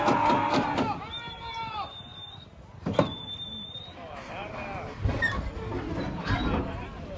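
Men at the starting gates yelling long, high calls after the horses as a match race gets under way, with sharp metallic clanks and knocks from the gate stalls and one loud knock about three seconds in.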